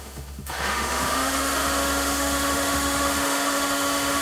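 Electric countertop blender switched on a little under a second in. Its motor rises quickly in pitch, then runs steadily.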